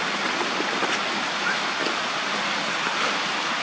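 Steady outdoor background hiss with no clear single source, marked by a few faint ticks.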